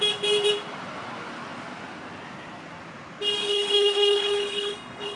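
Vehicle horn honking: three quick short toots, then a long honk of about a second and a half, and one more short toot.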